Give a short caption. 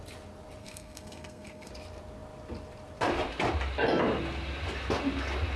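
Kitchen food preparation on a wooden counter.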